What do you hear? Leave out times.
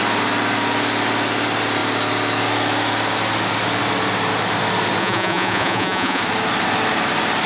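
Wirtgen W 2000 cold milling machine's diesel engine running.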